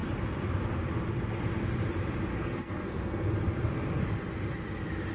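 Jet engines of a Boeing 747-400 freighter on its runway roll, loud and steady, mixed with a second jet airliner taxiing close by. Under a steady low hum, a faint high whine slowly falls in pitch in the second half.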